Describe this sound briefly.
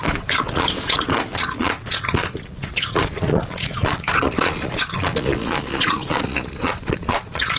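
A person chewing a peeled raw lemon close to the microphone: a dense, continuous run of short mouth clicks and small crunches.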